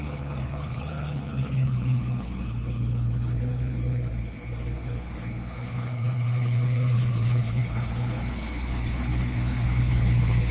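Twin-turbo C8 Corvette's V8 idling steadily.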